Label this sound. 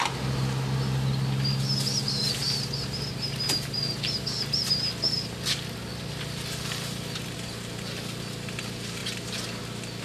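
ladle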